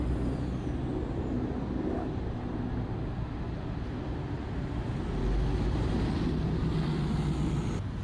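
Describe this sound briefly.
Street traffic: buses and cars driving past, with a continuous engine rumble and road noise that swells and fades as vehicles pass. The sound changes abruptly a few times where takes are cut together.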